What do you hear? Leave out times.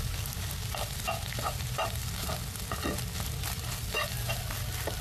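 Eggs sizzling as they fry in a nonstick pan while a spoon stirs and chops them into scrambled pieces.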